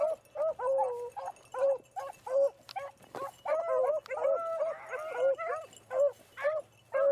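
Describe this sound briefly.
A pack of beagles baying on a rabbit's track.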